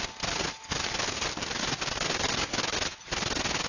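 Aerosol spray paint can hissing in a series of short bursts, about six, with brief pauses between them, as a coat of paint is sprayed on.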